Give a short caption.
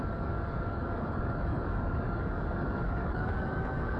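Brushless motor (Brotherhobby Avenger 2808 1500kv) and 8-inch propeller of an FPV plane whining steadily under heavy wind rush on the onboard camera's microphone.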